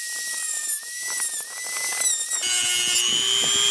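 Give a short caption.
Dremel rotary tool with a cutting disc running at high speed and cutting into the plastic housing of an electric toothbrush.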